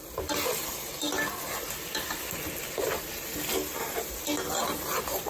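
Metal spoon scraping and knocking against a metal pot while stirring chicken and potato curry, a stroke about once a second, over a soft sizzle of the curry frying in its own juices.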